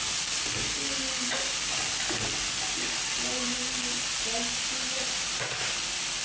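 Shredded cabbage sizzling steadily as it fries in oil, with no water added, in a frying pan on a gas burner. A plastic spatula stirs it at the start, with a few light scrapes and taps later.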